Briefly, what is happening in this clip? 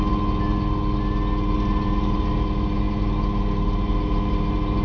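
Turbine engine of a Mosquito helicopter running steadily, a constant multi-tone whine over a low rumble.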